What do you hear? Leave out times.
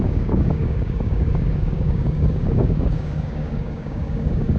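Rumbling handling noise and scattered knocks as Labrador puppies jostle against a phone held close to them.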